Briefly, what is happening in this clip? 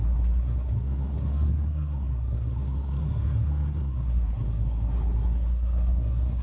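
Alexander Dennis Enviro500 MMC double-decker diesel bus heard from inside the passenger deck.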